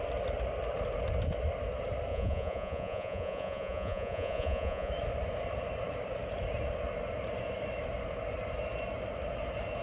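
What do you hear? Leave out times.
G scale model freight train of hopper cars rolling past on metal track: a steady whirring rumble of many wheels running on the rails.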